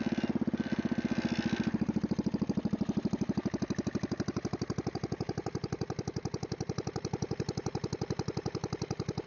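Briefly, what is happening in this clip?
Allis-Chalmers B-1 garden tractor's small engine running under way.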